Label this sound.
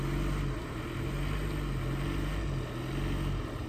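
van engine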